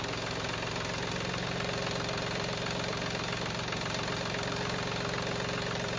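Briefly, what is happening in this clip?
Miniature toy vehicles running with an engine-like sound.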